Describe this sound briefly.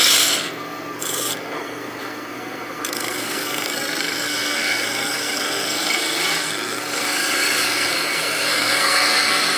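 Spindle gouge cutting a walnut blank spinning on a wood lathe: a continuous scraping hiss of the cut over the steady hum of the lathe.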